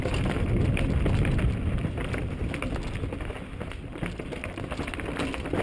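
Mountain bike rolling down a dry, rocky dirt trail: tyres crunching over loose stones and the bike rattling, heard as a steady low rumble with scattered sharp clicks.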